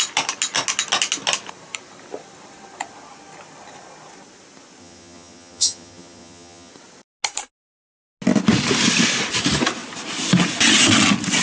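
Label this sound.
packaging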